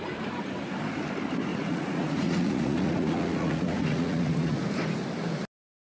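A bus engine running while water rushes and splashes around the wheels as the bus fords a shallow, muddy river. The sound gets louder about two seconds in, then cuts off suddenly near the end.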